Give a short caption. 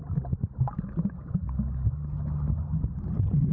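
Muffled underwater sound picked up by a phone in a waterproof pouch held beneath the surface of a swimming pool: a low rumble with bubbling and scattered knocks, the higher sounds cut off.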